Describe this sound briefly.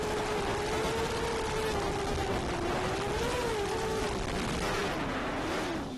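FPV model aircraft's electric motor and propeller whining loudly from the onboard camera, with rushing air noise, the pitch wandering up and down with the throttle.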